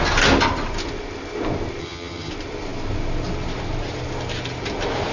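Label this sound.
lift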